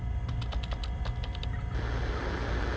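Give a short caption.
A low drone with scattered light clicks.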